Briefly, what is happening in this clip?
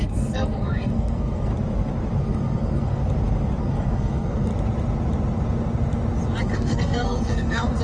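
Cab noise of a Kenworth T680 semi truck cruising at highway speed: a steady low engine drone with a constant hum and road noise.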